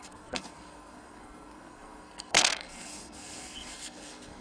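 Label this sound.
sewing machine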